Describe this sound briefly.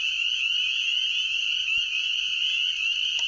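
Full chorus of spring peepers: many frogs calling at once in a steady, high-pitched wall of overlapping peeps. A few faint clicks are heard here and there.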